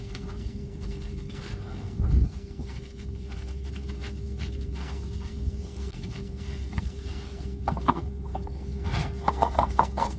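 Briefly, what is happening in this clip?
Small clicks, scrapes and handling noises of a spin-on oil filter being fitted and screwed on by hand.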